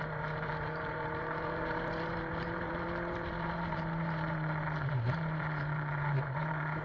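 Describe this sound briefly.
Benelli TNT600i's inline-four engine running under load on the move.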